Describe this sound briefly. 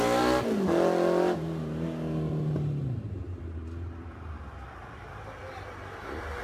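Honda CB1300's inline-four engine through an aftermarket Arrow exhaust, revving hard as the bike rides past.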